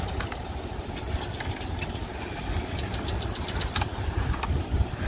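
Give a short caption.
Skateboard wheels rolling on concrete: a steady low rumble.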